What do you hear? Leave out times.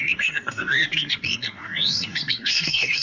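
Greater green leafbird (cucak ijo) and Oriental magpie-robin (kacer) singing back and forth in a dense, unbroken stream of quick whistled phrases and chirps. This is a songbird training recording (masteran), played to stir caged songbirds into singing.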